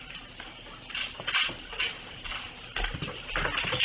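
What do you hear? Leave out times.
Kittens playing on a rug: soft, irregular pattering and rustling of small paws, with a few light taps.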